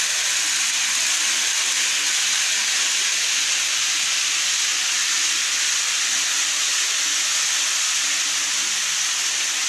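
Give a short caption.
Steady high hiss of N-gauge model trains running on the layout's track.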